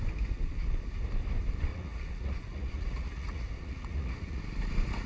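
Motorcycle engine running while riding, with wind rushing and buffeting over the helmet-mounted microphone as a steady low rumble.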